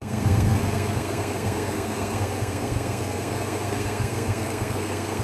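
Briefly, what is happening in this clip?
Engine of a 1942 Clarktor 6 tow tractor running steadily, heard close up from the open engine bay.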